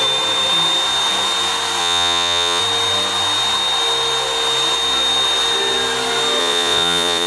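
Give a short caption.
Router mounted under a router table running steadily with a constant high whine, its bit cutting reed flutes into a turned wooden dome finial.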